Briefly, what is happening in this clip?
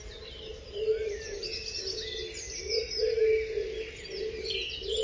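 Birdsong field recording of many birds chirping over a low outdoor rumble, played back through an EQ with a narrow, boosted band at 440 Hz. This brings out a faint resonant A tone under the birds that swells and fades with the loudness of the recording.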